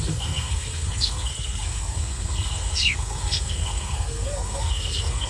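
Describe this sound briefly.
Wild birds calling in the bush: repeated short chirps and sharp descending whistles.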